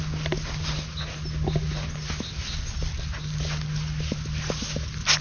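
Beagle puppy moving about and nosing among plush toys on a fleece blanket: scattered soft rustles and light taps, over a steady low hum.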